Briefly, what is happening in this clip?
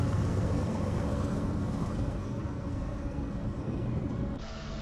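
Diesel freight locomotives passing close by with a steady low engine rumble that fades as freight cars roll past.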